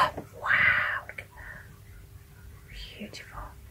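A person's soft, breathy whispering: a short whispered phrase about a second in, and a fainter one near the end.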